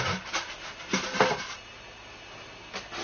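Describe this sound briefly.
Rustling and scraping of packing material and a plastic container being handled while unpacking a shipping box.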